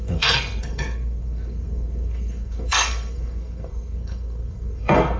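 Cutlery and dishes clinking during a meal: three sharp clinks, the loudest near the end, over a steady low hum.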